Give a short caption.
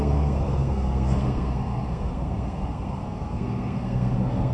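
A road vehicle passing close by.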